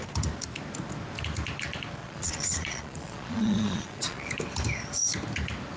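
Typing on a computer keyboard: irregular runs of key clicks as a search phrase is typed.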